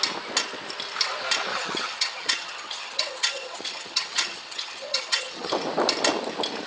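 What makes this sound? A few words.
ticking signal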